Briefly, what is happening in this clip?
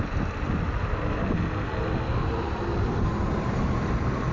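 Wind buffeting the microphone and road rumble from an electric scooter riding at speed, with a faint wavering whine from its electric motor.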